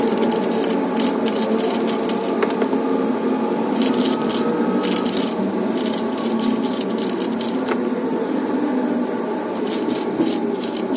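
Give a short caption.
A 3x3 plastic speedcube turned quickly by hand.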